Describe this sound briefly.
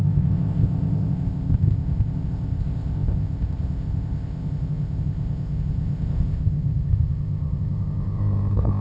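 TVR 3000S's Ford 3.0-litre V6 engine running steadily at cruise, heard from inside the open cockpit.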